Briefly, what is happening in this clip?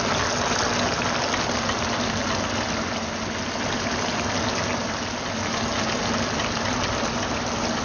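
Ground beef sizzling and bubbling in a skillet, simmering in a pool of its own rendered fat and juices; a steady, even sound.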